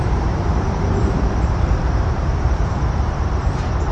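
Wind blowing over the phone's microphone outdoors: a low, fluctuating rumble under a steady hiss.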